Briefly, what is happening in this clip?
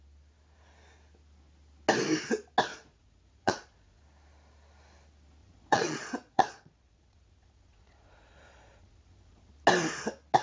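A person's harsh, barking cough.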